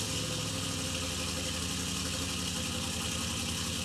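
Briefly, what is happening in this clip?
Cold start of a turbocharged LS V8 running on E85, heard through its new stainless single-into-dual exhaust.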